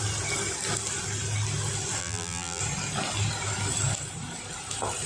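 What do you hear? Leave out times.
Potato sticks dropped into a hot kadhai of onions, ginger-garlic paste and nuts frying in ghee.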